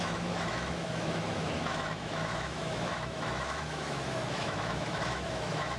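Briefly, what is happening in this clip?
Lorry engine running steadily as the loaded truck pulls away down a gravel road, with scattered knocks and rattles from the body.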